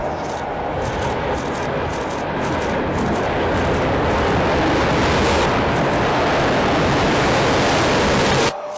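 Roar and rumble of a high-rise tower's demolition collapse played in reverse: a loud rushing noise that swells over about nine seconds and then cuts off suddenly, like an explosion run backwards.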